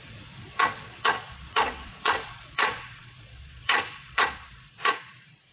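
Hammer blows on the steel handlebar mounting of a hand tractor (two-wheel walking tractor): eight sharp, ringing strikes at about two a second, a run of five, a short pause, then three more.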